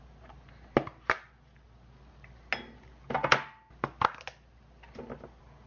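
Kitchen prep clatter: about half a dozen sharp knocks and clinks as dishes and utensils are set down and handled on a counter, one of them ringing briefly.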